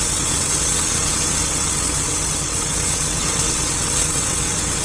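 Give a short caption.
Wood-Mizer resaw's gas engine running steadily under load while its band blade cuts poplar boards into lapboard siding, with a constant hiss of sawing over the engine.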